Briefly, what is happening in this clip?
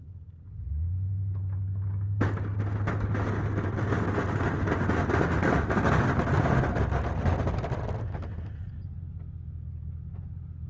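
Pickup truck engine, a 2002 Silverado 2500HD with a Western V-plow, revs up and pulls under load.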